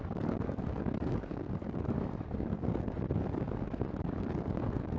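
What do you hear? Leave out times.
Snowmobile running under way, its engine mixed with wind rushing over the microphone.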